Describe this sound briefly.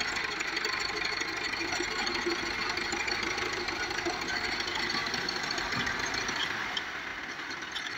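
Belarus MTZ-50 tractor's four-cylinder diesel engine running under load as its front blade pushes soil. The sound is steady.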